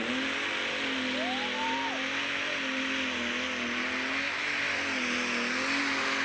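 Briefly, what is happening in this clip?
A John Deere-badged competition pulling tractor's turbocharged diesel engine at full power through a pull. A steady, hard-working engine note wavers slightly in pitch under a loud hissing rush.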